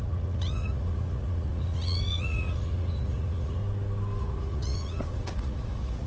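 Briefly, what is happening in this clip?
One-month-old kittens mewing.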